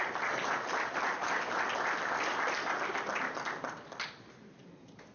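Audience applause, many hands clapping together, starting abruptly and dying away about four seconds in.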